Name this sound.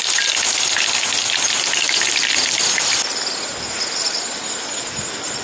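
frying oil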